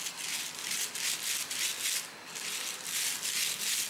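Wooden stick scraping and spreading wet Jesmonite mix across a plastic sheet, a run of short rubbing strokes about three a second.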